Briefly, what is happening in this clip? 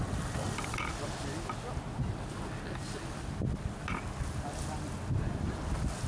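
Wind buffeting an outdoor microphone by open water, a steady low rumble, with several sharp clicks and knocks scattered through it.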